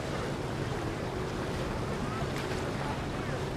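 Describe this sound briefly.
Motor boats passing on open water.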